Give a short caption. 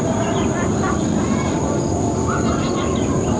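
Diesel locomotive running with a low steady rumble that eases slightly as it comes slowly in along the track. A thin steady insect buzz and scattered bird chirps sound over it.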